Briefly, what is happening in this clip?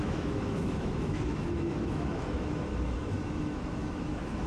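Paris Métro MF77 steel-wheeled train moving alongside the platform: traction motor whine gliding up and down in pitch over wheel and rail noise.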